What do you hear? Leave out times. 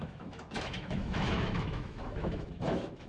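Galvanised steel cattle crush rattling and clanging as cattle shove through it, with repeated sharp metallic bangs of gates and bars.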